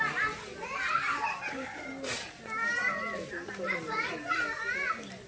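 Several children talking and calling out over one another, with a couple of brief sharp knocks.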